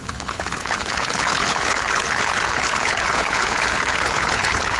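Audience applauding. The clapping swells over the first second or so, then holds steady.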